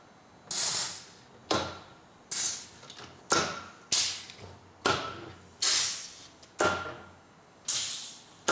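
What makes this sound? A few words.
valve spring compressor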